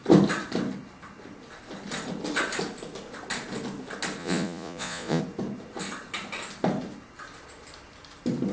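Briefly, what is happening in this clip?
Mounting screws of a chandelier being turned by hand into the ceiling bracket with a screwdriver: short irregular scrapes and squeaks as the screws turn.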